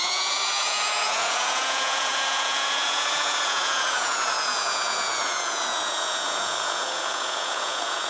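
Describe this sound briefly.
Electric drill with a mixing rod stirring paint in a can; its motor whine rises and falls slowly in pitch as its speed changes.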